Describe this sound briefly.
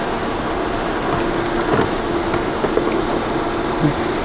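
A faint steady electrical buzz, with a few light clicks as a red charger clamp is handled and clipped onto the car's positive jump-start terminal.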